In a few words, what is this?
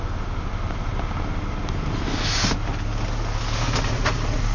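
hum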